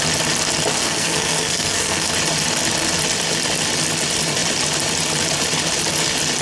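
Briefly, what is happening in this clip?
A large metal pot of foamy liquid at a full rolling boil, bubbling steadily and evenly.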